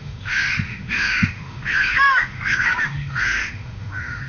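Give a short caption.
House crows cawing.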